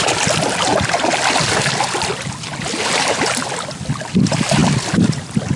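Small children wading through shallow water, their legs making soft, uneven splashes over a steady hiss of wind and water.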